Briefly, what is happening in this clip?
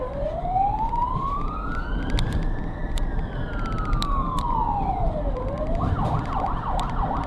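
Ambulance siren heard from inside the responding ambulance.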